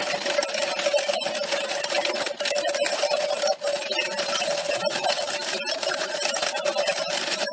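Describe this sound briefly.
Electric hand mixer's twin beaters whipping eggs in a plastic bowl: a steady motor whir with small clicks of the beaters against the bowl, dipping for a moment a few times.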